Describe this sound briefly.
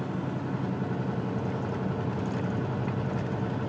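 Semi truck's diesel engine running steadily under a heavy load of about 76,000 pounds gross, climbing a grade, heard inside the cab.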